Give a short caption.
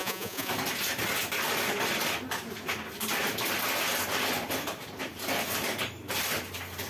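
Plastic shopping bag rustling and crinkling in irregular bouts as groceries are pulled out of it.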